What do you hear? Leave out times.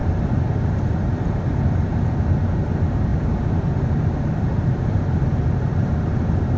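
Cabin noise of a Boeing 777-200ER at cruise: a steady low rumble of engines and rushing air, with a few faint clicks.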